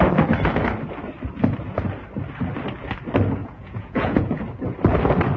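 Two men fighting at close quarters: a scuffle of repeated, irregular thumps and knocks.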